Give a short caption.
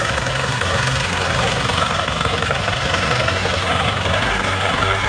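The 1979 Kubota L345 tractor's V1501 four-cylinder diesel engine running steadily as the tractor drives along.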